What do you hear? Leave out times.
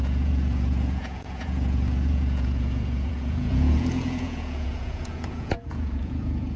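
A car's engine running low as it creeps forward, its tyre rolling over and crushing objects on asphalt.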